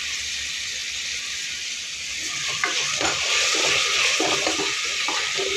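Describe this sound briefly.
Onions, green chillies and freshly added tomatoes sizzling steadily in ghee in a metal pot.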